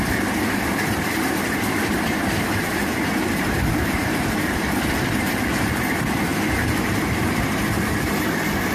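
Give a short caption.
A steady rumbling noise throughout, with borhani, a thick yogurt drink, being poured into a cup.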